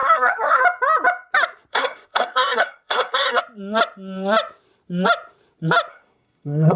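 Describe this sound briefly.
Lodge Creek Calls "Mayhem" goose call blown by hand in a calling demo: a few long, loud separate notes first.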